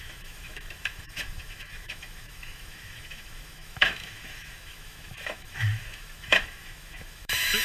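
Small cordless drill starting suddenly near the end and running steadily for about two seconds, pressed against sheet-metal roof flashing. Before it come a few light clicks and taps from the flashing being handled.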